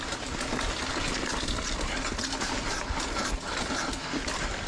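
Mountain bike climbing a dirt trail: tyres crunching over rocks and roots, with irregular clicks and rattles from the bike and a low rumble underneath.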